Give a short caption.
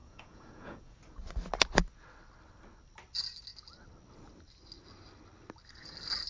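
Crickets chirping in short spells, over scattered clicks and knocks of a fishing rod and reel being handled as line is reeled in on a hooked fish.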